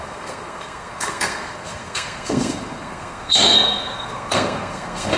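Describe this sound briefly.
The steel hood of a 1950 Buick Super being lowered and shut: light knocks and clicks as it comes down.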